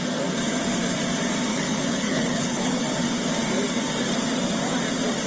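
Steady machinery noise from an oil and gas processing plant: a constant low drone with a hiss above it that does not change.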